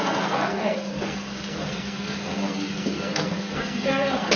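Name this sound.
sewing machine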